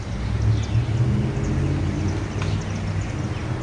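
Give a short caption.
Outdoor background.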